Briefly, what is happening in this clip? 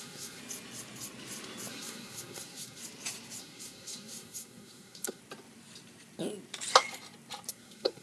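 Scattered faint clicks and clinks of hand tools on metal engine parts at irregular intervals.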